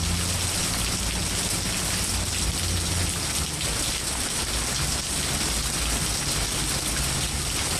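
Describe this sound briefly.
Steady rain falling on leaves, grass and pavement, an even dense hiss.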